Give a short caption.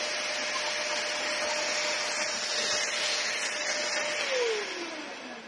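Perysmith handheld vacuum cleaner switched on, its motor whine rising to a steady pitch and running with a loud airflow hiss.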